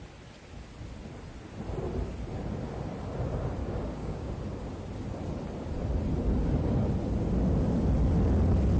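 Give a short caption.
Thunder from a nearby lightning strike over a steady hiss of rain.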